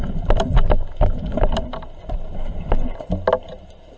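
Underwater sound picked up through a diver's camera: irregular sharp knocks and clicks, several a second, over a low rumble of water movement, fading toward the end.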